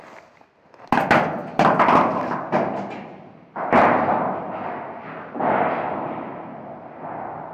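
A caver shuffling through a tight rock squeeze: repeated sudden knocks and scrapes of suit and gear against rock, each trailing off over a second or so.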